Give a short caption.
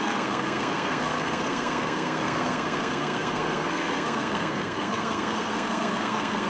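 Tamiya Wild Willy 2 RC buggy driving, with the simulated V8 engine sound of its ESS-One sound unit rising and falling in pitch with the throttle many times. Steady road and wind noise runs underneath.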